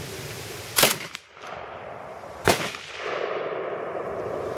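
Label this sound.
shotgun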